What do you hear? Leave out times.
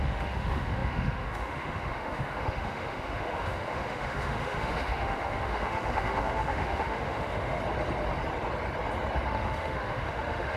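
SCT intermodal freight train passing close by.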